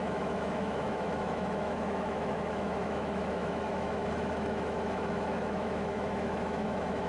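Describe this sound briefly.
Diamond DA40's single piston engine and propeller droning steadily in flight, heard inside the cockpit.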